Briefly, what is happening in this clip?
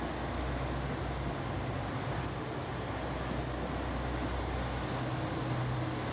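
Diesel limited express railcar's engines running with a steady low drone as the train pulls out and passes, with rail and wheel noise.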